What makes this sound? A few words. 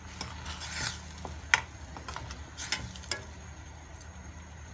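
spoon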